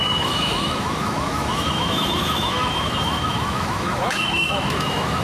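An emergency vehicle's siren in a rapid yelp, its pitch rising and falling about three times a second, over steady street noise.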